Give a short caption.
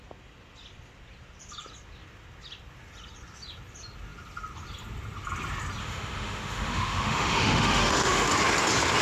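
A ZCU-20 diesel-electric locomotive hauling the Tezgam Express passenger train runs through a station at speed without stopping.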